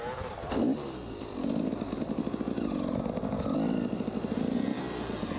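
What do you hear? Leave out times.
Enduro motorcycle engine running hard under load, its pitch rising and falling again and again with the throttle as it is ridden.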